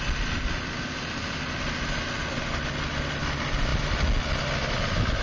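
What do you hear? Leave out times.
Land Rover Defender's engine running steadily at low revs as the vehicle crawls slowly over rough, sloping grass.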